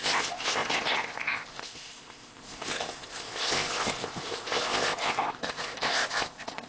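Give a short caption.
Hands rummaging in a wooden cabinet drawer of crumpled old paper: paper rustling and crinkling, broken by irregular knocks and clicks of wood.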